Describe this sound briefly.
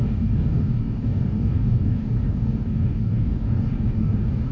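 Steady low rumble inside the cabin of an Airbus A350-900, its Rolls-Royce Trent XWB engines running, with no change in level throughout.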